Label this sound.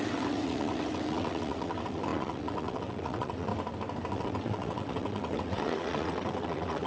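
car engine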